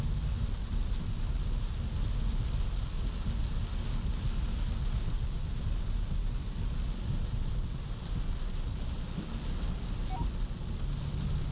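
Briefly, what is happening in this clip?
Cabin noise of a 2009 Audi S5 driving in heavy rain: a steady low road and drivetrain rumble under a hiss of rain and tyre spray on the wet road.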